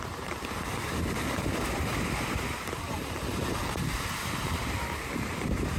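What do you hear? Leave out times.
Wind buffeting the phone's microphone in uneven gusts over a steady rush of water from flooding and heavy rain.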